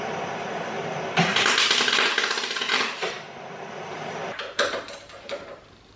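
Metal tools rattling and clinking against a car's front suspension strut in the wheel arch: a burst of rapid metallic rattling about one and a half seconds in, then a few single clicks. A steady hum underneath stops a little over three seconds in.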